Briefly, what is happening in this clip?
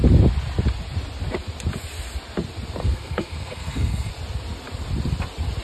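Metal-covered roof of a wooden top bar hive being set down and shifted into place: scattered knocks and scrapes of wood and sheet metal.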